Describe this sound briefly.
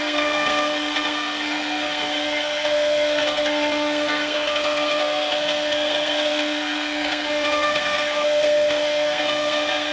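CNC router spindle carving a wooden door panel: a steady high whine from the spindle over the rasp of the bit cutting wood.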